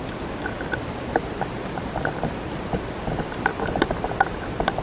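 Underwater sound picked up through a camera housing: a faint hiss with scattered small clicks and taps, and a quick run of sharper, louder clicks about four seconds in.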